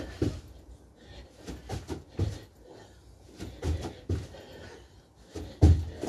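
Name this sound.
footsteps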